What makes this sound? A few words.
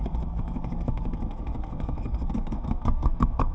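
power tool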